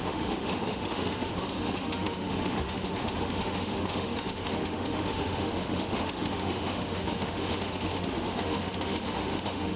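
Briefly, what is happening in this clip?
Dense, steady splashing of a mass of fish thrashing at the surface inside a net, with a boat's outboard engine running underneath as a steady low hum.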